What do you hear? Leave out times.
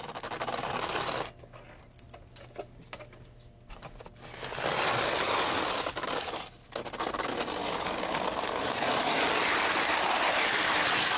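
Lionel O gauge model locomotive running on its track, heard from a phone riding on it: wheels rattling and clicking over the rails over a steady low hum.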